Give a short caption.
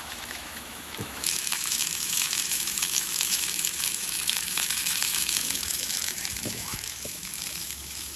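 Chicken sausages frying in olive oil in a pan on a small gas camping burner.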